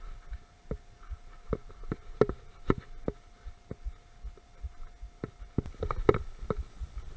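Mountain bike rattling over a rough, rocky descent: irregular knocks and clacks from the bike, with a low rumble underneath. The knocks come thicker and louder about five and a half to seven seconds in.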